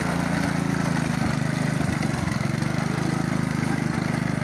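Small engine of a homemade dragon-shaped ride-on cart running steadily as the cart moves, with a fast, even firing pulse.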